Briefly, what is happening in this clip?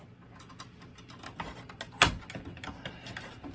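Irregular small clicks, taps and rattles of hands handling wiring and small parts inside the open metal chassis of a cassette deck while a faulty fuse is being replaced.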